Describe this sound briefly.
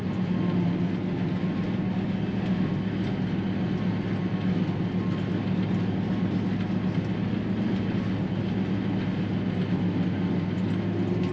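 Self-propelled forage harvester running steadily while chopping corn and blowing silage into a truck: a continuous low mechanical drone.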